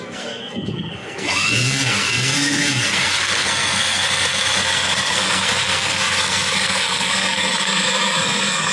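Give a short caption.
Vintage sewing machine running steadily as it stitches through cloth, with a steady low hum under the clatter of the mechanism; it is being test-run after its rust was cleaned off and it was oiled.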